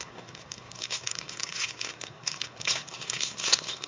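Shiny wrapper of a baseball card pack being torn open and crinkled by hand: a dense run of sharp crackles starting about a second in, loudest near the end.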